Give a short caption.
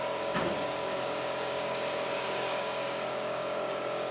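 Air compressor running steadily while a paint spray gun hisses in spurts.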